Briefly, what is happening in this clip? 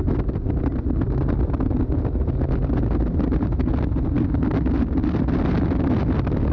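Caterham Super 7 sports car driving at speed on a track, its engine running under load, heard from the open cockpit with heavy wind buffeting on the microphone.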